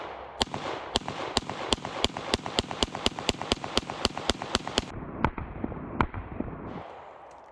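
Ruger 57 pistol firing 5.7x28 mm rounds in a rapid string, about three to four shots a second, ending in two slower, spaced-out shots before it falls silent. The firing stops short because the pistol jams on the last round of the 20-round magazine.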